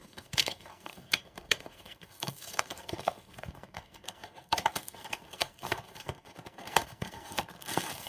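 A Funko Mystery Minis cardboard blind box being torn open by hand: irregular rips and sharp crackles of the card, with rustling stretches, then the crinkle of the foil bag inside near the end.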